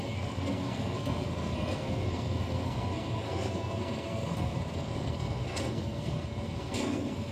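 Film soundtrack of a propeller aircraft in flight heard from beneath the fuselage: a steady, loud drone of engines and rushing air. Sharp knocks cut through it about seven times at uneven intervals.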